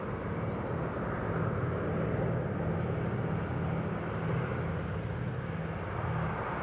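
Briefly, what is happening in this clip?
Boeing B-17 Flying Fortress's four Wright R-1820 Cyclone radial engines running as the bomber comes in to land and rolls along the runway.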